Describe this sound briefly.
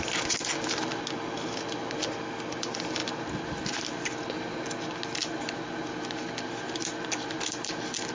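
Scissors snipping through a foil trading-card booster pack while the foil wrapper crinkles, giving a run of small sharp clicks and crackles in several flurries.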